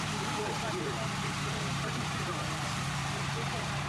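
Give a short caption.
Fairey Swordfish's Bristol Pegasus nine-cylinder radial engine running at low power as the biplane taxis on grass. The engine note shifts abruptly a few times.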